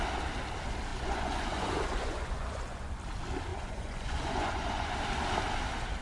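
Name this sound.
ocean waves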